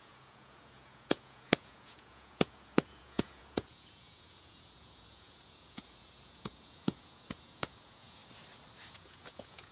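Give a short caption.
Sharp knocks of hands patting soil down by hand.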